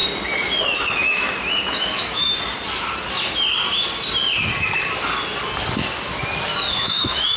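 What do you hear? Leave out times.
Small birds chirping on and off in short, quick calls over faint outdoor background noise, with a few soft thumps.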